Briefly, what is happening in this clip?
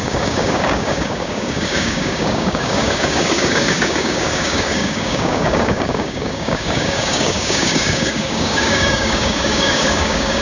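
Freight train cars rolling past close by: a steady, loud rumble of steel wheels on rail with clickety-clack over the rail joints and faint thin whining tones from the wheels.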